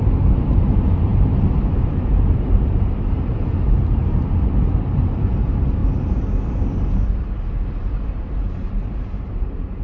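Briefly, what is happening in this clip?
Road noise heard inside a moving car's cabin.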